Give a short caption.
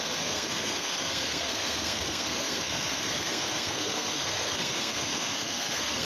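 Steady, unbroken rush of falling water.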